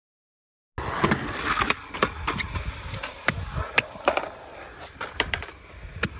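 About a second of silence, then a skateboard on concrete: irregular sharp clacks and knocks of the board against the pavement and edge, roughly every half second, over a low rumble.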